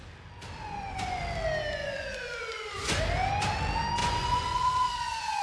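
Police siren wailing in slow, long sweeps: the pitch falls for about three seconds, then rises again and slowly falls, over a low rumble.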